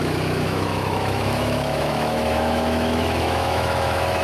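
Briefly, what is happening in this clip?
Side-by-side UTV engine running under way, its pitch rising and falling several times as the throttle changes.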